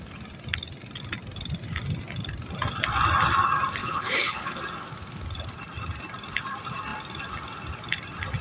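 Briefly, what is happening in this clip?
Small wheels rolling over a concrete sidewalk, with a steady clatter of rattling and jingling and irregular low bumps as the frame jolts along.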